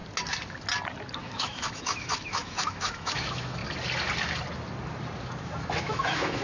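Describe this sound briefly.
Water splashing and dripping in a metal bowl as raw pig intestines are washed by hand, with chickens clucking now and then in the background.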